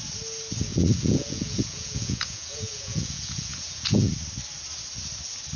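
An 8 mm Allen key turning a bolt into the drive shaft of a CAV rotary diesel injection pump, with low knocks and handling noise and two sharp metallic clicks, the louder one about three and a half seconds in.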